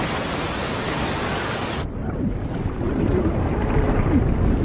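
Loud rush of tsunami floodwater churning through debris. About two seconds in the hiss cuts off abruptly, leaving a muffled underwater rumble with gurgling.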